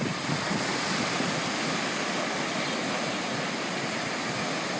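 Ocean surf breaking and washing up the beach in a steady rush of foaming water.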